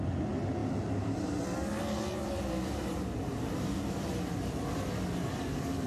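Sprint car V8 engines running at race speed on a dirt oval, loud and continuous, the engine note rising and falling as the cars pass and go through the turns.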